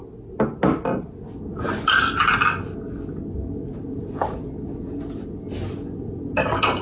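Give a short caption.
Dishes and kitchenware being taken off a drying rack and put away: scattered clinks and knocks of plates, cups and a pot.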